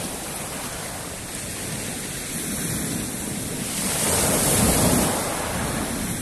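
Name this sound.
sea waves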